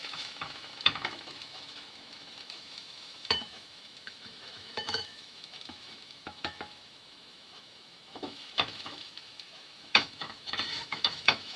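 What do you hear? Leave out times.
Food being served from a sizzling frying pan into a ceramic bowl: a utensil scrapes and taps against the pan and bowl while the fat sizzles steadily.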